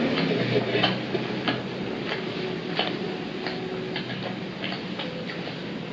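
Close-miked chewing of fried chicken wings with the mouth closed: soft wet mouth clicks and smacks, one or two a second, at an irregular pace.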